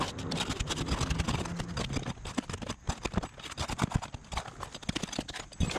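Flat pry bar working under asphalt roof shingles: irregular clicks, knocks and scrapes as the bar is slid in and the shingles are broken loose from their seal strips and lifted.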